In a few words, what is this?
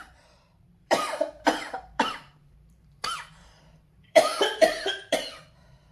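cough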